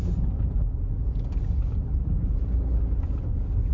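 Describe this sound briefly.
Steady low rumble of a Toyota car driving, heard from inside the cabin: engine and road noise.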